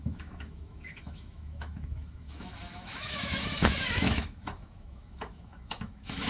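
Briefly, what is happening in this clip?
Cordless drill-driver running in short bursts, its motor whining up and down as it backs out the screws holding an old porch light fixture to the wall.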